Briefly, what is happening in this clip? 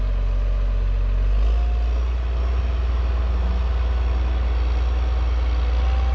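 Caterpillar 120H motor grader's diesel engine running steadily while working.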